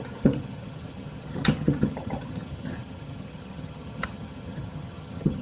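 Light clicks and taps of multimeter probes being placed against the light switch's wire terminals, with small handling noise. A sharp click comes about three and a half seconds in, and a louder knock near the end.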